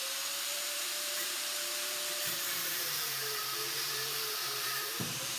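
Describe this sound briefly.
Electric angle grinder cutting into the side of a large fan motor's casing, its whine dipping in pitch and recovering again and again as the disc is pressed in and eased off.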